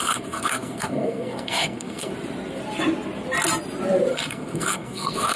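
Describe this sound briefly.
Hilsa being cut on a boti, the fish pressed against the fixed curved iron blade: about eight short, irregular scrapes and clicks of flesh and scales against the metal.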